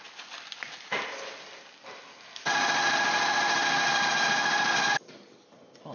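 Ninja Creami ice-cream maker's motor running as it spins its blade through the pint to fold in mix-ins: a loud, steady whine with two held tones that starts suddenly just under three seconds in and cuts off about two and a half seconds later. Before it come a few light knocks and clicks of handling.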